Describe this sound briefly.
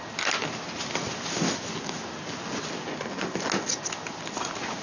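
Ferrets scrabbling through sofa cushions and pillows: faint scattered rustles and scratches of fabric.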